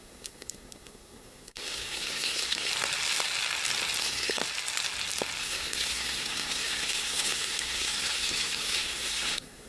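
A frying pan of beans and meat sizzling over a wood campfire, a steady hiss with sharp pops. It starts abruptly about one and a half seconds in and cuts off near the end; before and after there are only faint scattered ticks.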